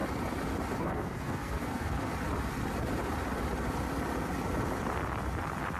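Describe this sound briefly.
Motorcycle riding on the road: the engine runs under way, mixed with wind rushing over the microphone, with its pitch rising and easing now and then.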